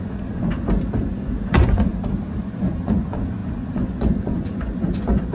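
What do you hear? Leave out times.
Candy heat pump tumble dryer running with a steady low rumble, and a few knocks.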